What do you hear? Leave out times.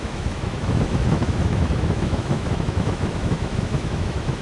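Strong rushing wind.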